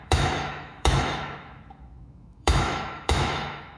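Small sledgehammer striking a steel seal driver to drive a pinion bearing race into a Dana 30 axle housing: four sharp, ringing metal blows in two pairs. The blows mark the race bottoming out, seated fully home in its bore.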